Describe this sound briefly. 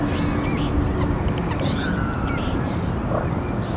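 Waterbirds calling: many short, high chirping calls scattered throughout, over a steady background hum.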